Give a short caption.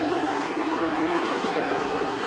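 A pack of Mod Lite dirt-track modified race cars at racing speed, several engines revving together and rising and falling in pitch as they go around the oval.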